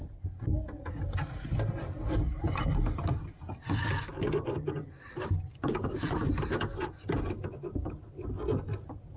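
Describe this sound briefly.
Irregular knocks, clicks and scraping of a spanner and tools working under a kitchen sink, tightening the new tap's flexible hose connectors onto the isolation valves.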